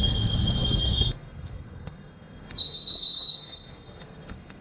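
Two shrill blasts of a hand whistle. The first is long and sounds over the rumble and wind of a Honda VFR1200F motorcycle on the move, and both stop abruptly about a second in. A shorter, higher blast follows about three seconds in.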